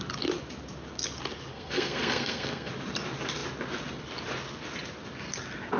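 A person biting and chewing a crunchy snack dipped in plant-based queso, with scattered short crunches and clicks that are densest about one and a half seconds in.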